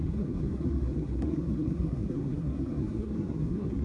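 Boeing 737-700's CFM56 jet engines heard from inside the cabin as a steady low rumble while the airliner is on the ground before takeoff. A faint click sounds about one and a half seconds in.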